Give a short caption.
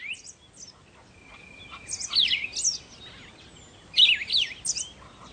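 Songbirds singing.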